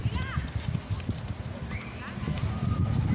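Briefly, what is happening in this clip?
Wind buffeting the microphone in uneven gusts, a low irregular rumble.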